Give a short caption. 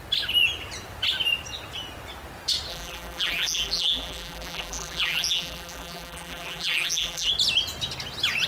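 Northern mockingbird singing.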